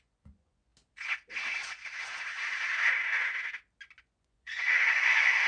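A person blowing hard through a cooked turkey-fettuccine sausage to force the filling out of the far end. A short puff comes about a second in, then two long breathy blows, the first about two seconds long and the second about a second and a half.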